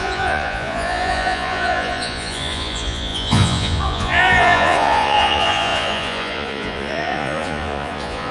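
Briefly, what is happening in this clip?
Indoor volleyball rally: players shout and call to each other, and the ball is struck and hits the floor with sharp smacks.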